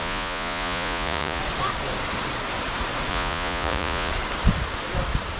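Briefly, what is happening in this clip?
Steady wind on the camera microphone over a haze of sea surf.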